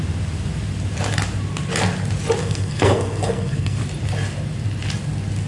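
Wooden spatula stirring and scraping onions, chillies and anchovies frying in a non-stick wok: a few scrapes about one to three seconds in, over the sizzle of the frying and a steady low hum.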